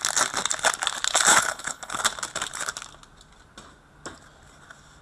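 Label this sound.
card pack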